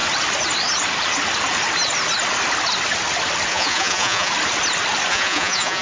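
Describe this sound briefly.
Steady rushing water of a stream or small waterfall, with many small birds' short, high chirps and quick runs of notes scattered over it.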